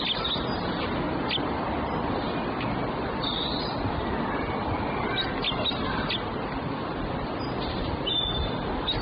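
Small songbirds giving short, high chirps, singly and in small clusters, over a steady background hiss.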